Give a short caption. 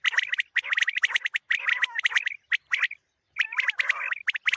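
Recorded quail calls: short, squawky bird calls repeated over and over in quick clusters with brief pauses between them.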